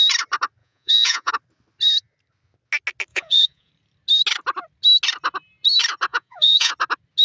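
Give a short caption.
Grey francolin calling.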